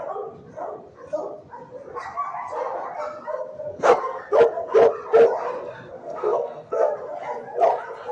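Dogs barking continuously in a shelter kennel, with a run of loud, sharp barks about four seconds in and another near the end.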